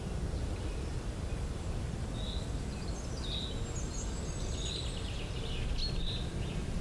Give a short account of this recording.
On a beautiful sunny morning, the Hurtières forest big calm was immediately seductive. This explains why a recorder was left alone, hanged on a beech branch. This quiet recording includes dominant songs of the eurasian blackcap, the short-toed treecreeper and the yellowhammer (tsi-tsi-tsi-tsi-tsi-tih-tuh). More discreet are the common chiffchaff, the common chaffinch, the dunnock, the blackbird. Unfortunately, there's also planes, but this place was like that. Par un beau matin ensoleillé, le grand calme de la forêt des Hurtières s'est immédiatement annoncé séduisant. C'est de la sorte qu'un enregistreur a été laissé seul, accroché à la branche d'un hêtre. Cet apaisant témoignage sonore comporte les chants dominants de la fauvette à tête noire, le grimpereau des jardins et le bruant jaune (tsi-tsi-tsi-tsi-tsi-tih-tuh). De manière plus discrète, on peut entendre le pouillot véloce, le pinson, l'accenteur mouchet, le merle.